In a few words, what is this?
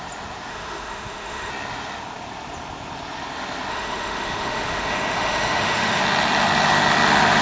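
auto-rickshaw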